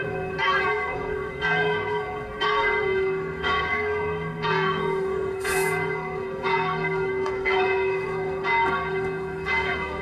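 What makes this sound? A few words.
bell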